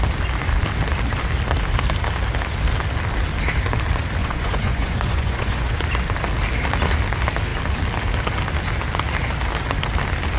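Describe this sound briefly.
Steady rain falling on a lake's surface: an even hiss of many small drop ticks, with a steady low rumble underneath.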